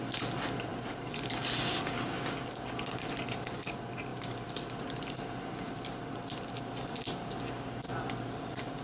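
Small plastic condiment packet being torn open and worked by hand: faint crinkling and tearing, with scattered small clicks and rustles.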